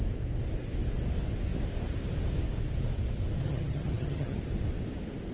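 Strong wind buffeting the microphone, with the steady wash of breaking surf behind it.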